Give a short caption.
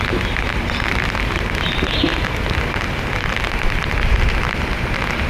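Rain falling steadily, a dense patter of small drops.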